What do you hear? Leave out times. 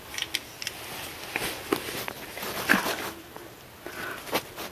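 Scattered faint scrapes, rustles and small knocks of a person shifting about in a tight cave crawlway.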